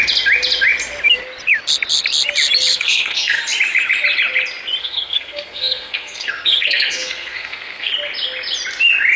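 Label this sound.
birds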